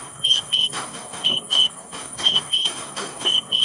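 DJI drone remote controller's return-to-home alert: pairs of short high beeps, about one pair a second, four pairs in all.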